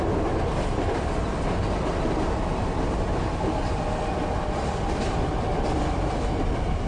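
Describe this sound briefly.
Hankyu 8000-series renewed electric train (set 8008F) running, heard from inside the car: a steady rumble of wheels on rail with a few faint clicks over rail joints.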